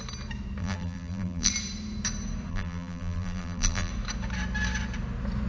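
Several sharp metallic clinks with a short ring, from the lever tumblers of an old steel safe's lock being moved by hand to line them up, over a steady low rumble.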